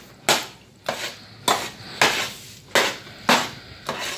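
A utensil knocking against a stainless steel pot of boiling noodles as they are stirred: about eight sharp clanks, roughly two a second.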